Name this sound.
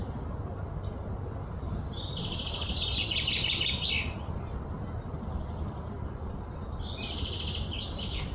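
animal call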